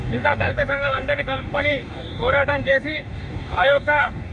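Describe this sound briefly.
A man speaking in Telugu in short phrases with brief pauses, over a steady low rumble of outdoor background noise.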